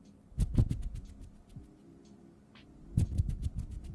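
Close-up ASMR hand sounds: fingers and nails plucking and flicking right at a Tascam recorder's stereo microphones. They make quick flurries of crisp clicks with soft thumps, one burst just under a second in and another from about three seconds in.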